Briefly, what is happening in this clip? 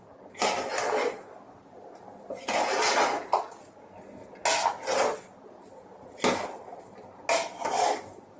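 Steel ladle knocking and scraping against a large metal cooking pot while folding part-boiled rice into wet chicken masala.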